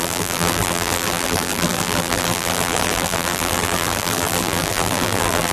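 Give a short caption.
Tornado winds and rain battering a building: a loud, steady rush with many sharp clicks and knocks of flying debris.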